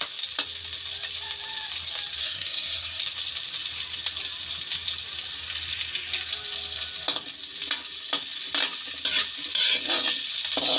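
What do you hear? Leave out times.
Carrot cubes frying in oil in a wok: a steady sizzle, with a metal ladle scraping and tapping against the pan as they are stirred.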